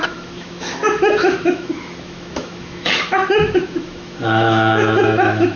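People laughing and giggling in three short bursts, then, about two-thirds of the way in, a steady low-pitched vocal hum held for just over a second.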